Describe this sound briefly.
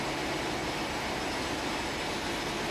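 Ship's engine-room machinery running: a loud, steady, even drone with a low hum underneath.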